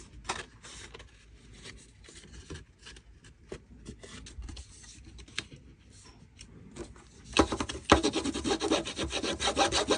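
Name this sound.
paper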